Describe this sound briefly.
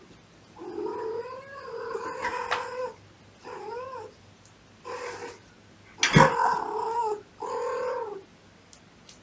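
A cat meowing repeatedly: about seven drawn-out calls.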